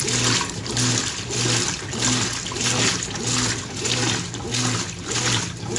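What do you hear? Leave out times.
Brastemp BWK14 top-load washing machine agitating a load of clothes in water.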